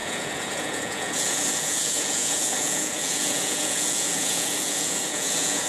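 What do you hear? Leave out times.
Wood lathe spinning a wooden bed-leg blank while a hand-held turning chisel cuts and scrapes it.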